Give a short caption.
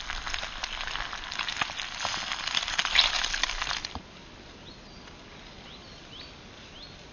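Eggs frying in hot oil in a frying pan with pieces of meat: a dense crackling sizzle that is loudest as the eggs hit the oil.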